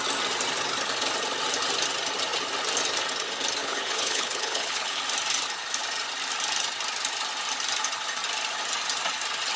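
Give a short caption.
Wood lathe running steadily while a hand-held turning chisel cuts a slender wooden spindle, throwing off shavings.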